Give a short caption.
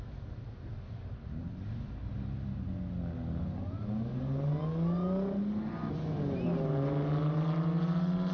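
Car engine accelerating through the gears.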